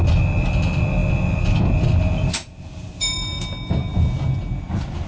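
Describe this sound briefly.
Inside the cab of a Stadler FLIRT electric multiple unit on the move: steady low rumble with irregular knocks of the wheels over the track, a constant high whine and a lower traction whine that rises slightly in pitch.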